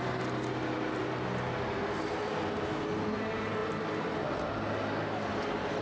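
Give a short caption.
Steady ambience of a large exhibition hall.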